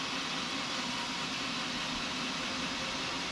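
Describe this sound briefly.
Band sawmill running with its blade cutting lengthwise through a large mahogany log: a steady hiss of the cut over the machine's drone.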